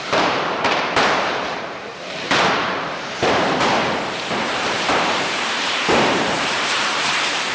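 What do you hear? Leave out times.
Cordà fireworks: many hand-held cane rockets (canyes) hissing and fizzing at once as they spray sparks along the street, with frequent sharp bangs at irregular intervals.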